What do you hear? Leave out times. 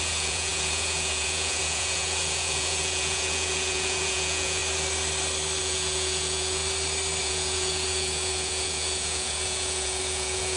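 Rupes LHR15 random-orbital (dual-action) polisher running continuously with a yellow foam pad working car paint during defect correction. It gives one steady motor tone over a constant hiss, with no change in speed.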